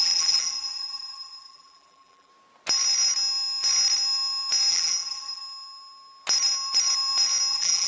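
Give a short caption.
Simplex 2902-9240 electric fire-alarm bell ringing in four bursts of rapid strokes, run as a vibrating bell. Each burst dies away in a long ring.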